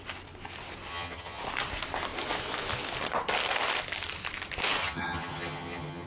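Rustling and crinkling as a plastic-covered diamond-painting canvas and its paper edge are unrolled and smoothed flat by hand, louder for a few crinkles around the middle.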